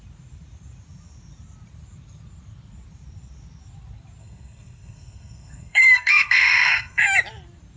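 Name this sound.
rooster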